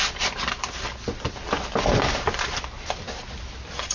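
Paper and card rustling and tapping as the pages, fold-outs and photo mats of a handmade paper bag scrapbook album are handled and turned, with a louder soft knock about two seconds in.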